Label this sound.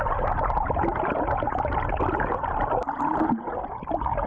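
water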